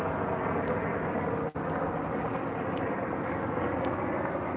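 Helicopter overhead, a steady drone of rotor and engine, cutting out for a split second about one and a half seconds in.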